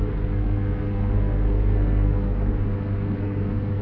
Altstadt, Düsseldorf, Deutschland - Düsseldorf, Hetjens Museum
Inside an exhibition hall of the Hejens Ceramic Museum. The humming of the electricity and in the distance some voices out of the close by office in the silence of the hall.
This recording is part of the intermedia sound art exhibition project - sonic states
soundmap nrw - sonic states, social ambiences, art places and topographic field recordings